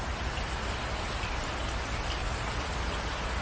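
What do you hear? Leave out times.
Steady rainfall: an even hiss of many drops, with a few single drops ticking out above it.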